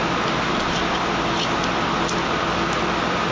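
Steady mechanical drone with a low hum that holds even throughout, and a few faint light clicks from wire and wire strippers being handled.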